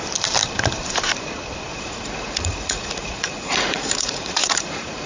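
A lubricated latex condom being stretched and worked over a Glock pistol's grip and magazine base, giving scattered small clicks, crinkling and snaps as the rubber strains and tears.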